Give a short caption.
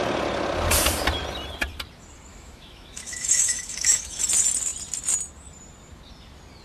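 Small engine of a DIY mini tractor running.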